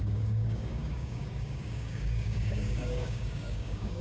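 Outdoor parking-lot ambience: a steady low rumble, swelling about half a second in and again around two and a half seconds.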